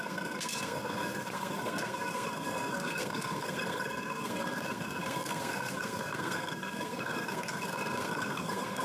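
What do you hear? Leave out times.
Hand-turned stone quern grinding grain into flour: the upper millstone spun fast on the lower stone, making a steady, continuous grinding rumble.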